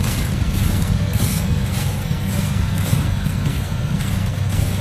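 Kubota DC-70 rice combine harvester running steadily as it cuts and threshes rice, a constant low engine drone.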